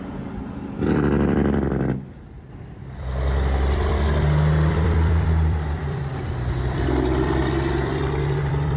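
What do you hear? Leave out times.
Loud diesel engines of semi trucks, heard in several short clips cut one after another, each a deep rumble whose pitch rises and falls.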